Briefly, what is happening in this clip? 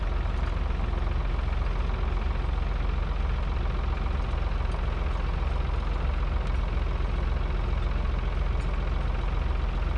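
Ford 3000's 2.9-litre three-cylinder diesel engine running steadily under load, pulling a two-furrow mounted plough through the soil.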